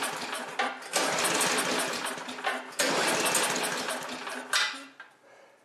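Chinese Honda-clone single-cylinder engine on a Cub Cadet leaf blower being cranked by its recoil pull cord with a compression gauge in the spark plug hole, so it spins over without firing. The tail of one pull, then two more pulls about two seconds apart, each a rapid chugging that dies away; the gauge shows low compression, about 70.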